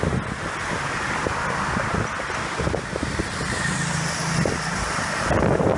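Open speedboat under way: steady engine rumble and wind on the microphone, with a louder cluster of thumps about five and a half seconds in.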